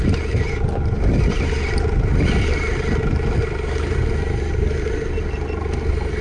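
Outboard motor of a small open fishing boat running steadily at trolling speed.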